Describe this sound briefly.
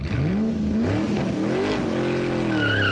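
Car engine revving, its pitch rising and falling.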